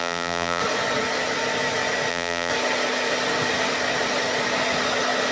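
Hair dryer running steadily: a continuous rush of air over a steady motor whine.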